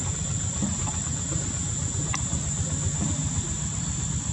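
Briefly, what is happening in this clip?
Steady outdoor background noise: a constant high-pitched hum over a low rumble.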